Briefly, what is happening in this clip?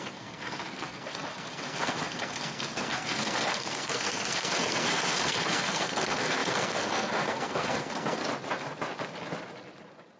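Shopping cart being pushed over rough asphalt.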